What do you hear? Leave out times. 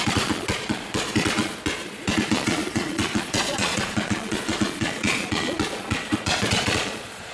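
Fireworks display firing continuously.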